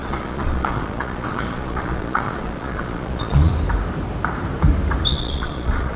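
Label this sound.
table tennis ball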